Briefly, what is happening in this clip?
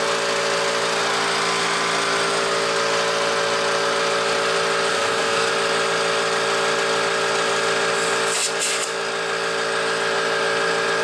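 Air compressor running steadily while a tractor tyre's inner tube is filled to seat the bead.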